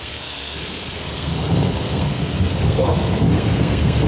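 Steady rain hissing, then a low rumble of thunder builds about one and a half seconds in and keeps rolling.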